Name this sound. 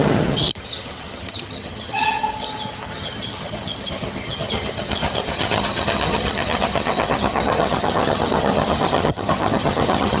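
steam train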